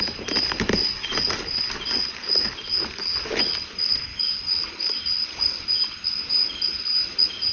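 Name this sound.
cricket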